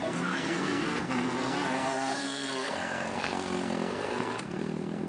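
Dirt bike engines revving at the track, their pitch rising and falling with the throttle.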